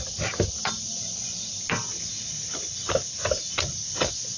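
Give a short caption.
Scattered sharp metallic clicks and taps as channel-lock pliers grip and work a spring hose clamp on a car's upper radiator hose, over a steady high chirring of crickets.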